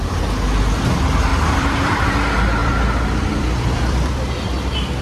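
Road vehicle noise: a steady low rumble with a broad hiss that swells about two seconds in and then eases.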